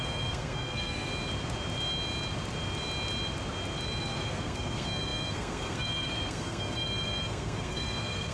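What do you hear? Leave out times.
Crawler crane piling rig running steadily.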